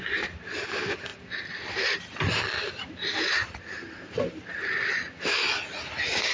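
Irregular breathy huffs and sniffs close to the microphone, a short puff every second or so, with a couple of soft knocks.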